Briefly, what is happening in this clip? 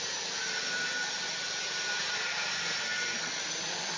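Forest ambience with insects droning steadily at a high pitch over a soft hiss, and a few faint clicks.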